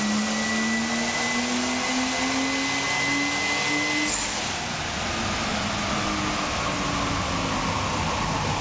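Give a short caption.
Ford BF Falcon F6 Tornado's turbocharged 4.0-litre straight-six on a chassis dyno: the revs climb in steps.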